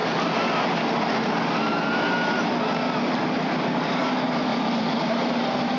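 Late model stock car V8 engines running at racing speed around a short oval, a steady, loud drone.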